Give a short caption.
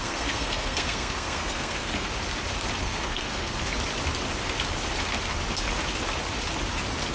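Steady rain falling and pattering on surfaces.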